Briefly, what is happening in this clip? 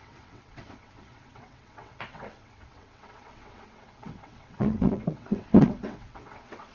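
Plastic spice containers being handled and a jar opened: scattered light clicks.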